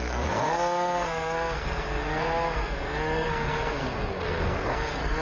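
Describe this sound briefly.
Onboard sound of an RC race car's motor. It holds a steady low drone.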